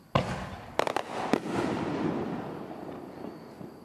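A 7-inch canister firework shell bursting: a loud boom, then a quick cluster of sharp cracks about a second later and one more shortly after, trailing off in a long rumbling echo that slowly fades.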